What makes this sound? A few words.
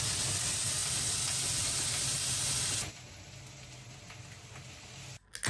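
frying food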